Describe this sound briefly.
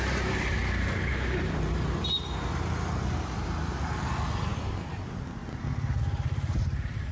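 Road traffic passing close by.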